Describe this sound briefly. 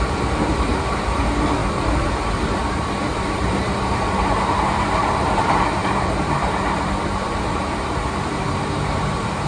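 Meitetsu electric train running at speed, heard from inside its driver's cab: a steady rumble of wheels on rail with a constant hum over it.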